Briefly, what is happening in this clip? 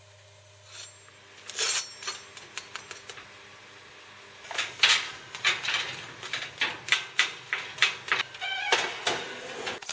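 Handling at a kitchen grill oven.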